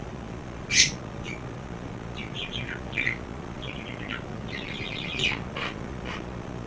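A bird chirping: one loud chirp about a second in, then several quick runs of short high notes.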